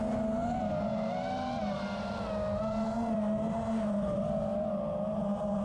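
Electric motor and propeller of the small radio-controlled aircraft carrying the camera, a steady loud whine whose pitch wavers slightly up and down.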